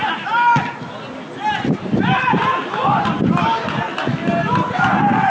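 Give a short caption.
Players' shouts and calls on a grass football pitch during open play, with several sharp knocks of the ball being kicked.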